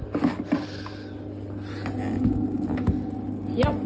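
Hotpoint WD860 washer-dryer humming steadily while in sudslock, caused by overdosed detergent powder, with a few plastic knocks and clicks from its detergent drawer being handled and pulled out.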